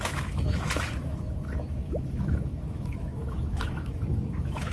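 A hooked fish splashing and thrashing at the water's surface as it is played on a pole line: a few short splashes, one soon after the start, one about a second in and two more near the end, over a low steady rumble.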